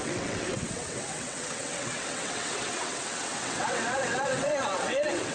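Steady rush of splashing fountain water. A voice talks over it in the last couple of seconds.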